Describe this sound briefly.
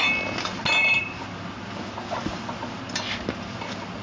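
Irregular metal clanks and clinks from a manual tire changer's bead-breaker lever and the quad wheel rim as the tire bead is forced down. Several of the knocks leave a short metallic ring.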